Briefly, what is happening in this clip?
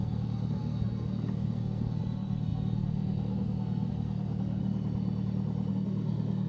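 Single-engine light aircraft's piston engine and propeller running steadily at low power while taxiing, heard from inside the cabin as an even, unchanging drone.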